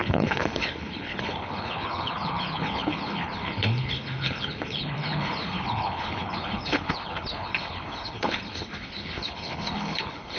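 Chickens calling: a rapid run of short, high, falling peeps throughout, with two longer, lower calls. A few sharp knocks are heard.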